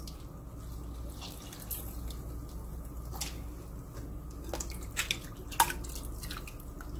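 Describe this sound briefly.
Water dripping and splashing back into a glass bowl as blanched oyster mushrooms are squeezed out by hand. Irregular drips and small splashes sound over a low steady hum.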